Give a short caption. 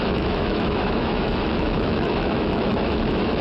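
Staten Island Railway train running at speed, heard from inside the passenger car: a loud, steady running noise with no breaks or separate knocks.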